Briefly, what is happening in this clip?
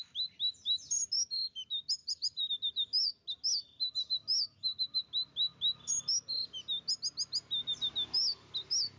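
Selendang biru songbird singing loudly in rapid strings of short, high chirped notes.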